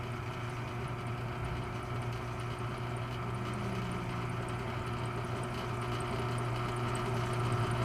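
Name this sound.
drone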